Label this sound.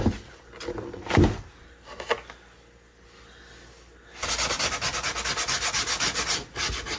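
sandpaper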